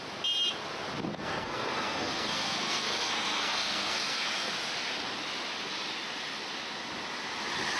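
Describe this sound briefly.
Steady rushing noise of the Satluj in flood, fast muddy water, with wind buffeting the microphone.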